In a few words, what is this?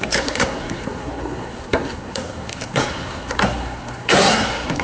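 shoe cleats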